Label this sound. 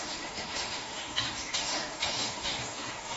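small parts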